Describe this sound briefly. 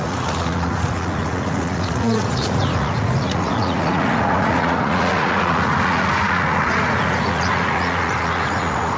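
Honeybee swarm buzzing.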